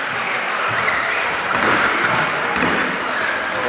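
Battery-electric radio-controlled model cars running around an indoor track, their motors giving faint high whines that rise and fall, over the murmur of voices in a large reverberant sports hall.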